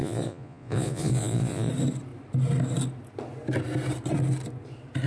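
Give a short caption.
Thick, soft freezer frost scraped off with a glass cup in repeated rasping strokes close to the microphone.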